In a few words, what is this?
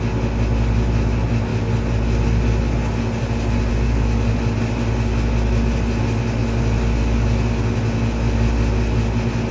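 machine hum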